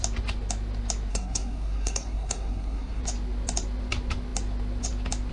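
Computer keyboard and mouse clicks, irregular, a few a second and sometimes in quick pairs, over a low steady electrical hum.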